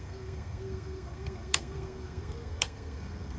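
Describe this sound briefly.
About six sharp clicks or knocks, irregularly spaced, over a low steady rumble.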